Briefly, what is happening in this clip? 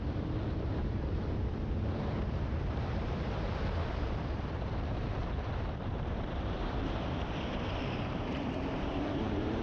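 Dirt bike engine running while riding, with heavy wind rushing over the microphone.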